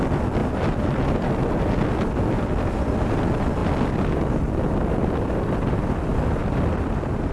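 Heavy wind rushing over the microphone of a moving Bajaj Pulsar NS200 motorcycle, steady throughout, with the bike's engine and road noise running underneath.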